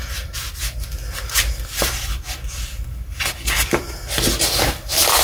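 Rustling and crinkling of a small kraft-paper pillow box being opened and handled, with scattered light clicks and a louder rustle near the end.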